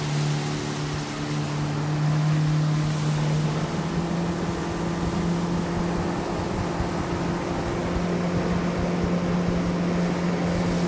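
Motorboat engine running steadily underway, with the rush of wind and water. Its pitch rises slightly about three seconds in.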